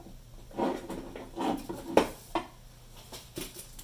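Small metal shoulder screws and a screwdriver clicking and clinking as the screws are handled and fitted: a few irregular light clicks and rattles, the sharpest about two seconds in.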